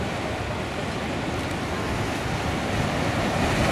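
Steady rushing noise of wind and surf, with gusts buffeting the microphone at the low end.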